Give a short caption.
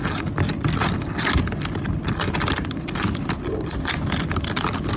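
Plastic strapping band strips clicking and scraping against each other as they are woven over and under by hand: an irregular run of soft clicks and rustles.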